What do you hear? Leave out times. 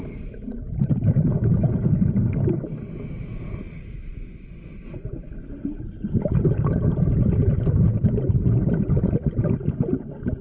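Scuba diver breathing through a regulator underwater.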